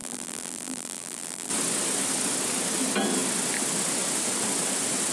wires grown into a maple
this maple tree in Southern Estonia houses a frog and a hornet nest. metal cord tied around its trunk have now grown into its bark. contact mics on the cords deliver the evening wind and perhaps there are hints of the wasp nest action in the left ear...
recorded for WLD: world listening day 2011